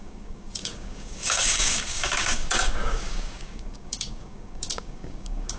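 Scattered sharp clicks from a computer mouse and keyboard, with a short rush of noise about a second in.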